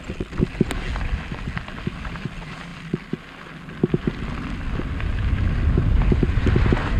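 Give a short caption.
Mountain bike riding fast down dirt singletrack.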